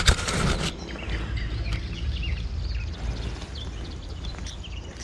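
Handling noise, rustling and a few knocks, in the first second. Then the steady flow of a shallow river, with faint bird chirps over it.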